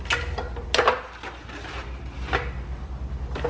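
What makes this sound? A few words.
sheet-metal brake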